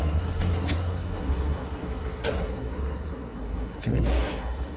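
Lighter clicking at the first burner of a two-burner propane camp stove: sharp clicks about a second and a half apart, then a louder click with a low thump about four seconds in as the propane burner catches. A low hum runs underneath.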